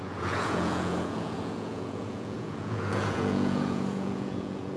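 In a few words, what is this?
traffic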